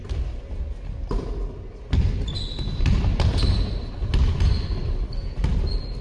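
A basketball bouncing on an indoor court floor, with repeated sharp thuds, running footsteps and, from about two and a half seconds in, a string of short high-pitched sneaker squeaks.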